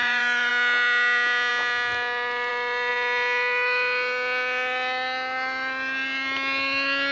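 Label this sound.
model airplane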